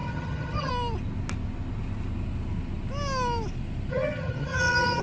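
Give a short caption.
A cat meowing repeatedly, about eight meows that each fall in pitch.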